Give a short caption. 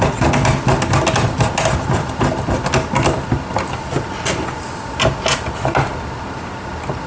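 Irregular small clicks and taps of hands and a screwdriver working on the plastic underside of a wireless router case during reassembly.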